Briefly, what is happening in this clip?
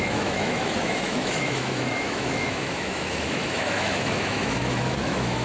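Forklift with a paper-roll clamp driving up.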